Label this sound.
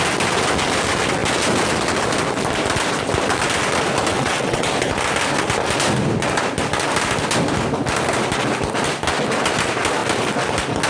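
firecracker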